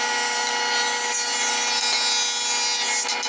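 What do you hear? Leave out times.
Hitachi small combination woodworking machine running with a steady whine, its planer cutterhead shaving boards in several long passes, each a rasping hiss of wood being cut.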